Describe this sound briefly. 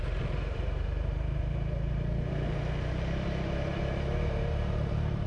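KTM 390 Adventure's single-cylinder engine running at a fairly steady speed under way.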